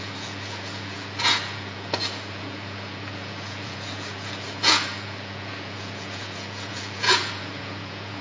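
A kitchen knife slicing chorizo and knocking down onto a plastic chopping board: four short, sharp cuts a couple of seconds apart, over a steady low hum.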